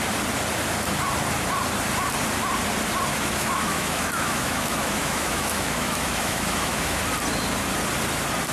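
Outdoor ambience with a low steady rumble. From about a second in comes a run of short, high chirping calls, about two a second.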